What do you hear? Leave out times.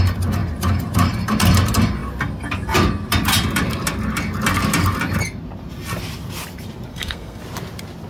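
Sharp metal clicks and knocks with rustling as a thermocouple and gas valve are handled on an old Burnham gas boiler, during a thermocouple replacement for a pilot that won't stay lit.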